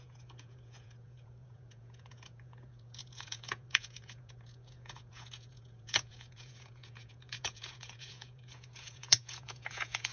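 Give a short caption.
Small metal binder rings of a mini clear plastic three-ring binder snapping open and shut in a series of sharp clicks, between crinkly rustling of clear plastic and paper pages being handled.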